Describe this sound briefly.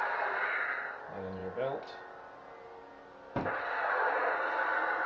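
Neopixel lightsaber playing its lightning block effect through the hilt speaker.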